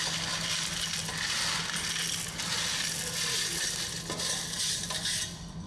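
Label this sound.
pouring gravel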